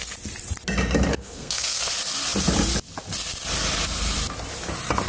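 Hot oil sizzling as fish fry in a pan, then vegetables and a dark sauce sizzling in a hot wok. It comes in short cuts with the level jumping between them, and the steady hiss is loudest from about two to four and a half seconds in.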